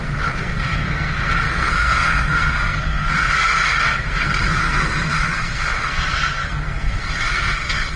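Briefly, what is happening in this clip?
Wind buffeting the microphone and the hiss of sliding over snow on a downhill ski run: a steady rumbling rush that swells and eases with speed.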